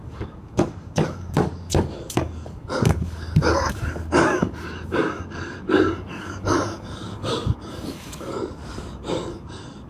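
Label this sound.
breathing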